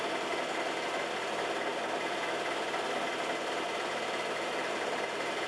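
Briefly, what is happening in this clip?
Home-movie film projector running: a steady mechanical whir and clatter from the film transport.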